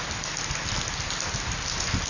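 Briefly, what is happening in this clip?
Heavy rain falling on the ground: a dense, steady patter of drops.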